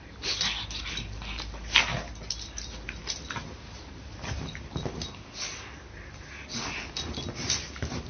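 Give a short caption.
A terrier and a pug play-fighting on a leather sofa: irregular scuffling and rustling of the blanket with short, sharp dog sounds scattered throughout.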